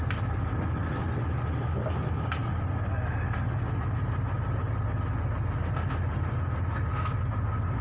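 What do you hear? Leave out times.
Launch boat's engine running steadily under way.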